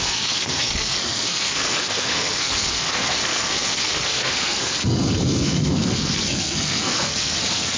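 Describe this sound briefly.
Hail and heavy rain pelting down in a dense, steady hiss, with scattered sharp ticks of hailstones striking.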